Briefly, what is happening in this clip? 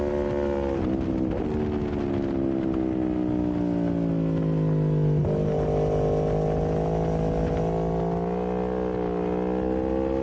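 Aprilia Tuono V4 motorcycle's V4 engine running hard around a race track, its pitch rising and falling as the rider opens and closes the throttle.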